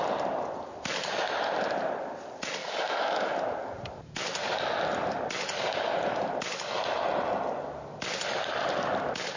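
Tomahawk Model 410 .410-bore shotgun fired eight times in quick succession, about one to one and a half seconds apart. Each sharp report is followed by about a second of echo.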